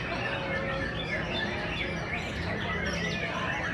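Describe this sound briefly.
Many white-rumped shamas singing at once, a dense chorus of overlapping whistled notes sliding up and down.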